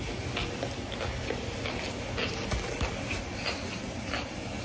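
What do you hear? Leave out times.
A person chewing a mouthful of sushi roll with her mouth closed: a run of small, irregular mouth clicks and smacks.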